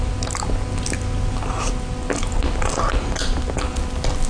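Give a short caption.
Close-miked mukbang eating sounds: a person chewing mouthfuls of soft durian crepe cake, with many sharp little clicks and smacks scattered throughout.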